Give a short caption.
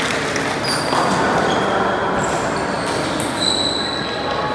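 Table tennis ball being struck back and forth in rallies: sharp, short pings of the celluloid/plastic ball off the paddles and bouncing on the table top, coming in quick irregular runs.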